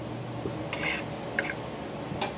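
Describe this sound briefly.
Metal spoon clinking and scraping against a plate while scooping vegetable filling onto a spring roll wrapper.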